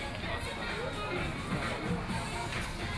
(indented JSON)
{
  "title": "Dayu St., Hualien City - walking in the Street",
  "date": "2014-08-28 20:10:00",
  "description": "walking in the Street, Various shops voices, Tourists, Traffic Sound",
  "latitude": "23.98",
  "longitude": "121.61",
  "altitude": "13",
  "timezone": "Asia/Taipei"
}